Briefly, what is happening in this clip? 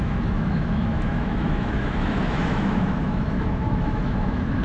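Street traffic noise.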